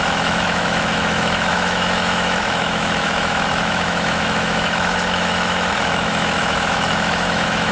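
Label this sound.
motor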